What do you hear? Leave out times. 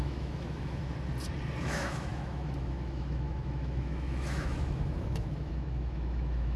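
Car interior driving noise: a steady low engine hum and road rumble, with occasional brief sharp ticks.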